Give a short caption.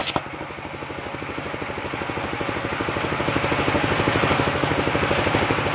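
Engine-driven mobile circular sawmill ripping waru wood boards lengthwise: the engine runs steadily under the noise of the large blade cutting.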